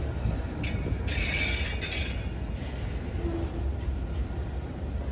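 BNSF autorack freight cars rolling past at close range: a steady low rumble of wheels on rail, with a high-pitched wheel squeal from about half a second in until about two and a half seconds in.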